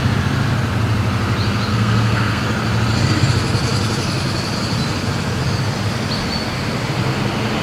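Ford Thunderbird engine idling steadily in the cold after a hard start. A few faint bird chirps come over the top.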